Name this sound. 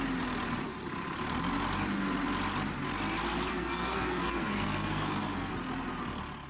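engine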